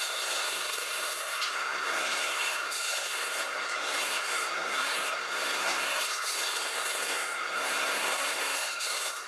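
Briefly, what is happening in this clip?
A steel hollowing tool cutting and scraping inside a vase spinning on a wood lathe: a continuous rasping scrape of steel on wood that swells and eases as the tool moves, over a steady high tone.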